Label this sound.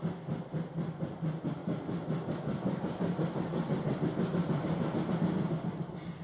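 steam locomotive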